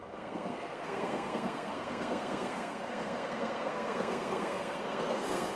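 Electric passenger train passing at close range over a level crossing: a steady rolling rumble of wheels on rail that builds over the first second and then holds. A brief very high-pitched sound comes near the end.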